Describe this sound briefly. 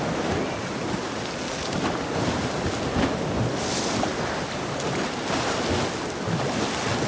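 Sea waves washing on the shore, with wind buffeting the microphone in a steady rush of noise.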